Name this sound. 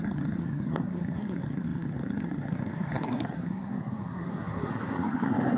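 diesel locomotive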